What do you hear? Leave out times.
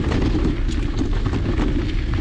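Loud, steady wind rumble on the microphone over rolling road noise.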